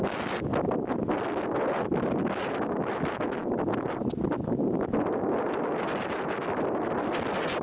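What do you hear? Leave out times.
Loud, constant wind buffeting the microphone of a camera on a moving handlebar-steered off-road vehicle on a dirt trail, with the vehicle's running mixed in beneath.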